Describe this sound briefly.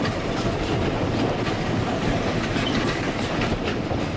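Steam-hauled carriages running along the track, a steady rumble with the clicking of wheels over the rail joints.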